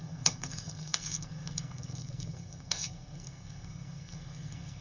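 Stainless steel ladle stirring soup in a steel pot, clinking sharply against the pot three times in the first three seconds, over a steady low hum.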